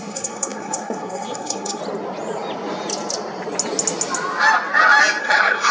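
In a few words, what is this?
geese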